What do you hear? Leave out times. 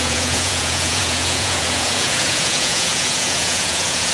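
Concrete mixer truck running steadily, a low engine hum under a loud, even hiss of wet concrete sliding down the steel chute.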